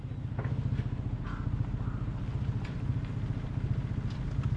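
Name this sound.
boat engine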